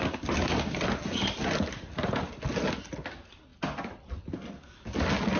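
Rustling and crinkling of packaging as purchased items are handled, in several spells of a second or so with short pauses between.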